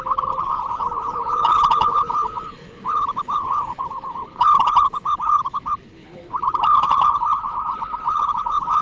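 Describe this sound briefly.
Zebra dove (perkutut) singing: rapid, trilled cooing phrases, one after another with short breaks.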